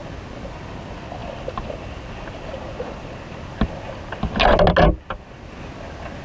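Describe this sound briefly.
Underwater sound beside a baited crab trap.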